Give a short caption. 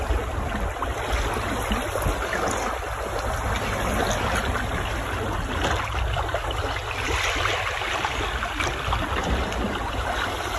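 Water washing along the hull of a Shipman 28 sailboat under way in light wind, with a low wind rumble on the microphone.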